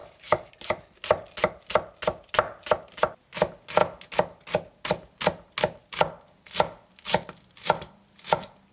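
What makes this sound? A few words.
kitchen knife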